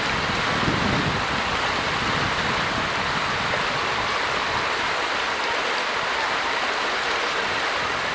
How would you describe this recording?
On the bridge over the Lososinka river. You can hear the water gurgling, children talking and shouting, someone passes by, at the end you can hear the voices of adults, then a man shakes the snow from children's sledges.